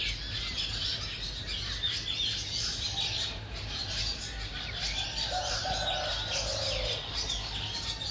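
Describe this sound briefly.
Evening chorus of many small birds chirping densely and without pause.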